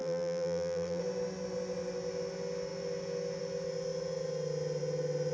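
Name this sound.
drone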